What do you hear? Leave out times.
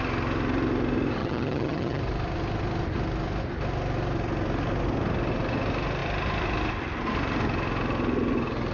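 Go-kart engine running at speed, heard from on board the kart over a heavy low rumble. Its pitch rises and falls with the throttle through the corners.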